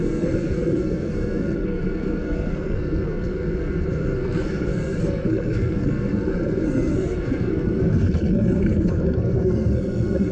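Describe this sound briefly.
Underwater sound of a scuba diver breathing through a regulator: a steady low rumble.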